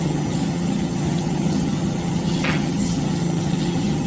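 Steady low electrical or appliance hum with a faint hiss, and one faint tap about two and a half seconds in.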